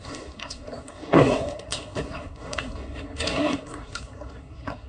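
Eating with chopsticks at a table: faint small clicks and chewing, with one sharp knock about a second in and a short muffled sound a little past halfway.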